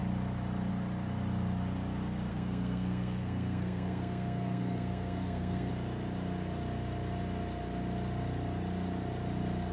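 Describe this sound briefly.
Portable ground heater cart running steadily.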